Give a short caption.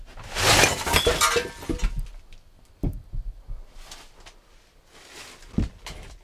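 A commotion of repeated crashes, bangs and clattering, as things are knocked about and broken.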